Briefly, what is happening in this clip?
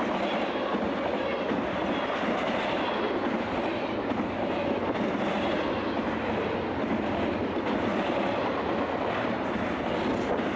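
Intermodal freight train's container well cars and trailer flatcars rolling past close by. Steady, loud wheel-on-rail noise with faint repeated clicks as the wheels pass.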